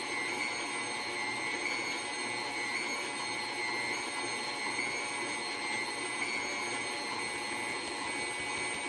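KitchenAid stand mixer running steadily with its paddle attachment, whipping cake batter: a constant motor whine.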